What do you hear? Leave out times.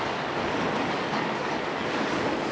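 New York City subway train entering an underground station and braking to a stop: a steady rumble of wheels on rails, with a whine that falls in pitch as the train slows.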